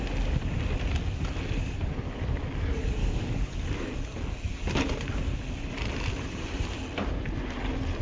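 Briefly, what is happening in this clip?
Mountain bike riding down a dirt trail: wind buffeting the camera microphone over a steady rolling rumble from the tyres, with frequent short clicks and knocks as the bike rattles over bumps.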